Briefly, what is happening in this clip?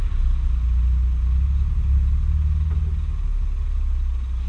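Sport exhaust of a BMW Z4 E89 sDrive23i straight-six fitted with an Eisenmann system, heard right beside the twin tailpipes as the car drives: a deep, steady rumble.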